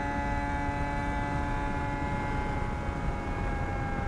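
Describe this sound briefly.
Yamaha FZ6 Fazer 600 inline-four with a straight-through 'só o cano' exhaust (no muffler) running under way at high, nearly steady revs, with wind rush on the microphone.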